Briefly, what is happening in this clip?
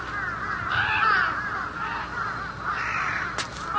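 A flock of crows cawing over and over.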